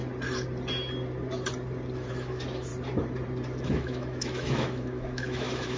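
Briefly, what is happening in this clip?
Eating sounds: chewing and fingers picking shrimp off a plate, with scattered small clicks and taps. A steady low hum runs underneath.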